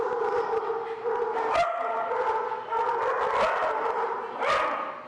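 A pack of dogs barking and yapping, with a long high-pitched howling tone held for a second or two at a time beneath them. A few sharp single barks stand out, the loudest about two seconds in and near five seconds in.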